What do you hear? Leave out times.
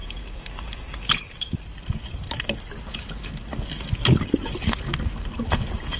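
Water sloshing and splashing in irregular bursts, with scattered small clicks and knocks between them.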